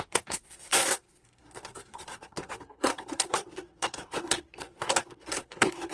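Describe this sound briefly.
Thin plastic water bottle crinkling and crackling in rapid irregular clicks as it is cut open by hand with a blade, the plastic tough to cut.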